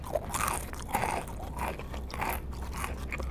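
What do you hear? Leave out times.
Close-miked crunching and chewing of Pringles potato crisps.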